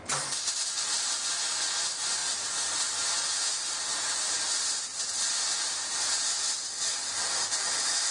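Electric arc welding on a steel exhaust pipe: a steady hiss that starts suddenly just after the start, with a few very brief breaks in the arc.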